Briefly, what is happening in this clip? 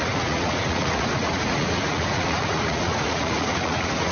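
Mountain stream rushing over rocks below a small cascading waterfall, a steady, even rush of water.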